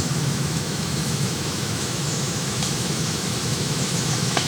Naturpark Schönbuch: Vögel, fallende Blätter und Nüsse
Schönbuch Nature Park: Birds, falling leaves and nuts
(Tascam DR-100MX3, EM172 (XLR) binaural)